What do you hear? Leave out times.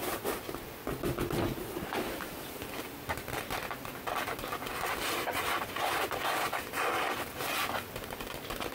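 ASMR tapping and scratching with fingertips and nails on assorted objects, including a rainbow nylon fabric ball and an inflatable vinyl ball.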